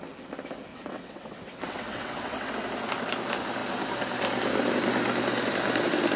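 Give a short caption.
OO gauge model trains running on the track.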